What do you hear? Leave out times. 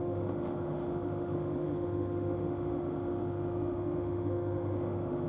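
Steady low hum made up of a few constant tones, like a running appliance or electrical hum in the room.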